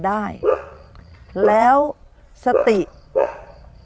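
A dog barking now and then behind a woman's speech.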